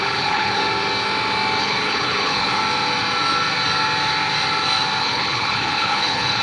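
Steady hum of running workshop machinery, made up of several high whining tones that hold their pitch, with a light knock about four and a half seconds in.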